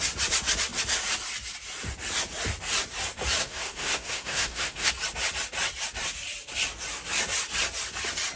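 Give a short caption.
A wide flat bristle brush scrubbing oil paint across a stretched canvas in quick, repeated back-and-forth strokes: a dry, rasping swish with brief pauses now and then.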